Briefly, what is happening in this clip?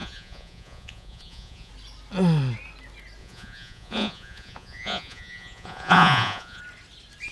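A man's voice giving short straining grunts, several in a row, each falling in pitch: the effort of heaving a signboard upright. Faint bird chirping runs underneath.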